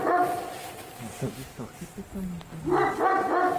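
Dog barking: a quick run of about three barks at the start and another run of about three near the end.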